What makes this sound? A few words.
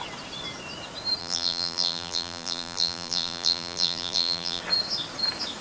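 songbird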